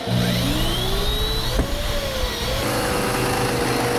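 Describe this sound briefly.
Cordless drill running a hole saw through a sheet-metal wall, a steady cutting noise under the motor's whine.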